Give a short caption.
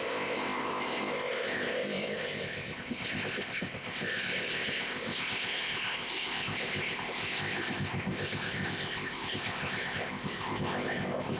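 An express train hauled by a WAP7 electric locomotive passes at speed, its LHB coaches' wheels clattering rhythmically over the rail joints.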